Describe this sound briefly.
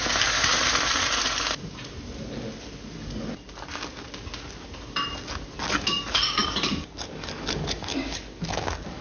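Eggs sizzling as they fry in a two-compartment non-stick egg pan.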